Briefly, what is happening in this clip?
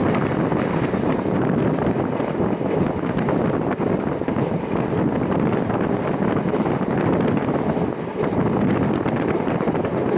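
Steady rush of wind buffeting the microphone at a moving train's window, mixed with the train's even running noise.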